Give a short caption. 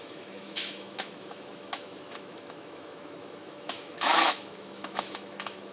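Cordless drill-driver run in about six short bursts, the last one longer, backing screws out of a stove made of stacked tin soup cans, with small metallic clicks between the runs.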